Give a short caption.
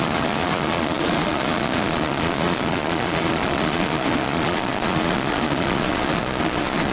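A fast-moving loaded rock freight train passing on the rails: a loud, steady rolling noise of its cars' wheels.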